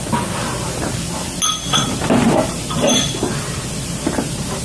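Steel pump parts clinking together: two sharp clinks, each leaving a brief metallic ring, about a second and a half apart, with a few softer knocks between them.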